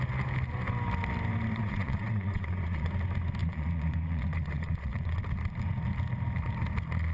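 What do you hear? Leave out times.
Suzuki SV650 90-degree V-twin racing engine at high revs, its pitch rising and falling again and again as it is run up through the gears and backed off for corners.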